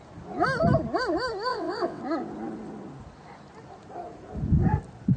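A dog's whine from a distance, its pitch wavering up and down several times over about a second and a half. A few short low rumbles come before and after it.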